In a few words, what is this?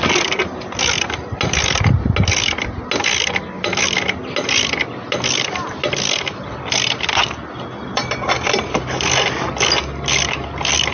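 hammer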